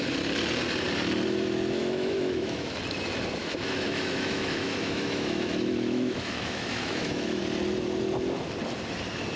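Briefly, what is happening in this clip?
Twin-cylinder adventure motorcycle engine under way on a trail, its revs climbing and dropping again and again as it is ridden through the gears.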